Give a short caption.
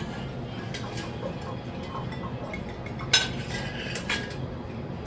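A metal spoon clinking against a saucepan as boiled eggs are scooped out to be moved into ice water: a few sharp clinks.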